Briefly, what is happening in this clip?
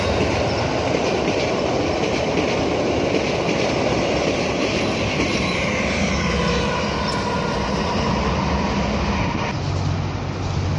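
A VIA Rail passenger train passing behind its diesel locomotive, with engine noise and wheels running over the rails.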